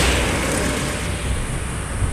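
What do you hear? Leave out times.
A road vehicle passing close by on a highway.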